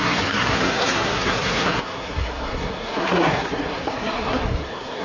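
Mountain stream water running steadily. The sound drops abruptly in level about two seconds in, and there is a brief louder surge about a second later.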